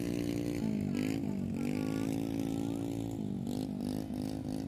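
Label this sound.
engine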